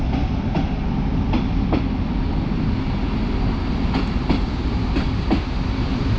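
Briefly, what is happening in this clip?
A train passing close by.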